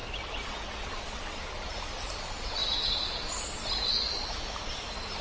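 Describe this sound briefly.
Birds chirping: short, high, falling calls in scattered clusters over a faint steady hiss.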